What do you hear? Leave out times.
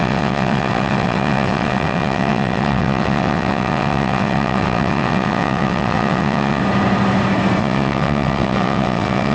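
Heavy diesel engines of a Liebherr 538 wheel loader and a tractor working a grass silage clamp.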